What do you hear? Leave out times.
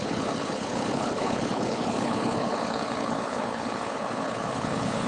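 Carrier outdoor air-conditioning condensing unit running steadily, its fan turning behind the top grille with a constant mechanical hum.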